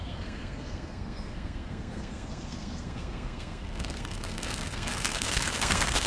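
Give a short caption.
Outdoor background with a few faint bird chirps.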